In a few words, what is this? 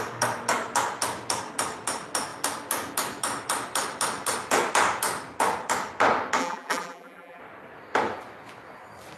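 hammer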